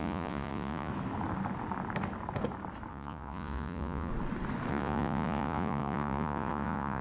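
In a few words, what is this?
car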